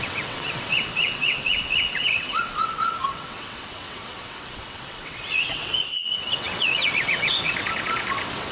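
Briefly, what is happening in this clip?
Stream water rushing over rocks in a steady hiss, with songbirds chirping and trilling over it in short bursts.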